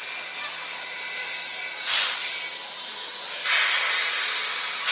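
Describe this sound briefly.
Steam locomotive standing in steam.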